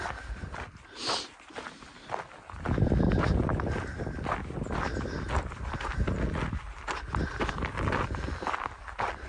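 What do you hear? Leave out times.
Footsteps of a hiker walking on a rocky, gravelly dirt mountain trail, a steady series of steps.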